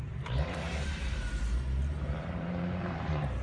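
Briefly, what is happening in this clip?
Car engine and road noise heard from inside a moving car's cabin, the engine note rising and falling in pitch a few times as the car accelerates and eases off.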